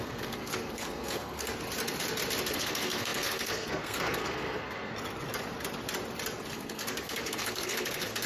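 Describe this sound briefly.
Two-wire fully automatic chain link fence weaving machine running: a fast, continuous mechanical clatter.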